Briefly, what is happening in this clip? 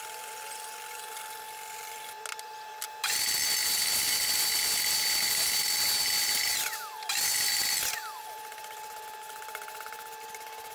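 Vacuum cleaner switched on in four short bursts to suck dust off the wooden board.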